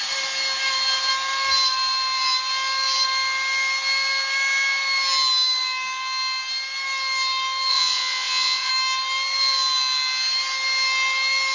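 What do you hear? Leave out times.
Compact handheld router running at full speed with a steady high whine, the bit scraping and biting unevenly into the wood as it cuts a pocket for a bowtie inlay.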